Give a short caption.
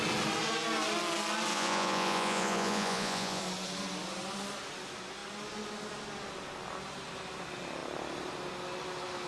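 A vehicle engine running.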